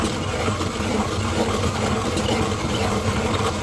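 Hand-cranked coffee grinder grinding beans with a steady, rough grinding. The beans are being ground very fine, which makes the crank hard to turn.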